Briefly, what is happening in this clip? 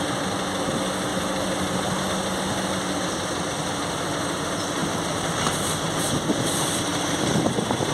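SM42 diesel shunting locomotive running at idle.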